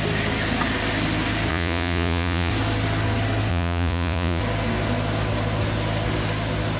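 A Kärcher compact street sweeper running steadily as it passes: a constant low engine hum under a broad hiss from its rotating brushes and suction.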